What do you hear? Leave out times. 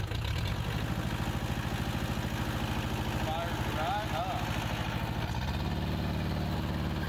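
1979 Kubota L285 tractor's small diesel engine starting on the glow plugs.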